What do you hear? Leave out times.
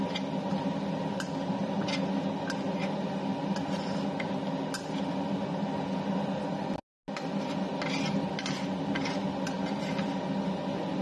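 Metal spatula scraping and tapping against a stainless steel wok while minced peanuts are dry-toasted, in irregular clicks over a steady hum.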